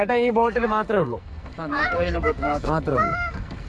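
A voice speaking in two stretches, in the first second and a half and again from about two seconds in, over a steady low rumble.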